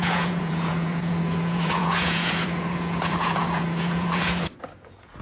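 RoboClean canister vacuum cleaner's motor running steadily with a low hum and a rush of air, with a few plastic knocks as attachments are changed on the wand. The motor cuts off suddenly about three-quarters of the way through.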